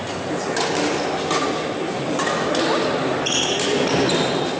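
Badminton rally: several sharp racket strikes on the shuttlecock, roughly one every half second to second, with short high shoe squeaks on the wooden court floor about three and a half seconds in.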